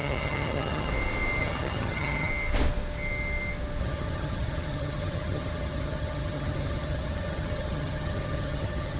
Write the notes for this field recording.
Take the MRT, In the compartment